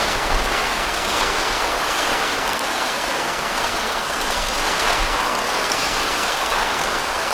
Punto Franco Nord, Trieste, Italy - waterish Ekho
dropping ambience - abandoned, spacious hall in Trieste old port, roof full of huge holes, in- and outside rain and winds ...
11 September, 13:35